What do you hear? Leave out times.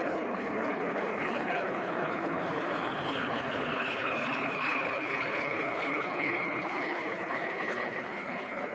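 Jet noise from a Boeing KC-135E Stratotanker's four turbofans, with a fighter on its refuelling boom, flying past overhead.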